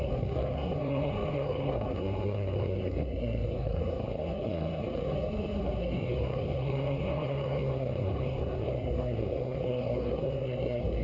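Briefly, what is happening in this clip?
Suzuki V-Strom 650's V-twin engine running as the motorcycle rides a dirt trail, its pitch rising and falling several times with the throttle, over steady ride and wind noise.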